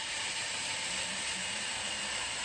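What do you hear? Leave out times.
Sawmill band saw running and cutting through a kauri log, a steady loud hiss with a high whine.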